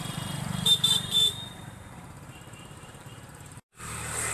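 Mahindra Yuvo 575 DI tractor's four-cylinder diesel engine idling with a steady low pulse, overlaid about a second in by three short, loud, high-pitched toots. The engine sound drops lower after that, and there is a brief total dropout near the end.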